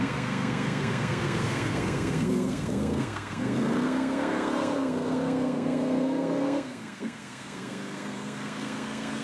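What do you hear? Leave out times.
1966 AC Cobra's V8 revving hard as the car pulls away and slides, the note rising and falling in several surges.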